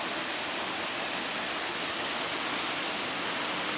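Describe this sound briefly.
Small waterfall pouring over boulders into a pool: a steady, unbroken rush of falling water.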